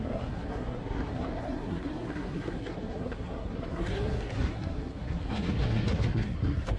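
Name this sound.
street ambience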